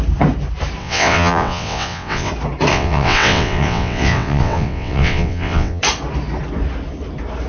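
A quiet room with a few faint, scattered clicks and knocks over a low hum.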